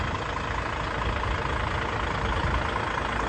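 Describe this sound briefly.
The diesel engine of a 2008 DAF XF105.460 tractor unit, a PACCAR MX 12.9-litre straight-six, idling steadily.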